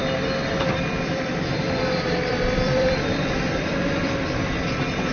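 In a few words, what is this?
backhoe loader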